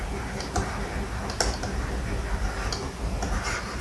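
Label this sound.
stylus on tablet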